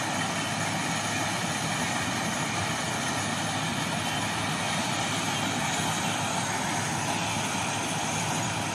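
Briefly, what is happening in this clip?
Plasser FRM-85F track machine working: its engines and conveyors run as a loud, steady mechanical din.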